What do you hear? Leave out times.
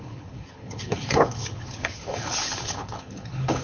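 A magazine page being turned by hand: paper crinkles and rustles.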